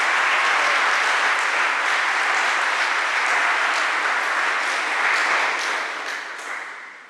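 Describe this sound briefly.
Audience applauding in a hall. The applause holds steady.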